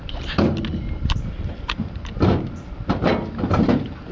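Sharp plastic knocks and clicks, about one every half second and the loudest about half a second in, from a screwdriver turning a screw into the plastic chassis of a Caldera 10E RC truck.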